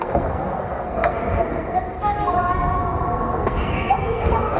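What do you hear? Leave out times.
Several badminton games in a large sports hall: frequent sharp hits of rackets on shuttlecocks and players' footfalls on the wooden court, over continuous chatter of voices.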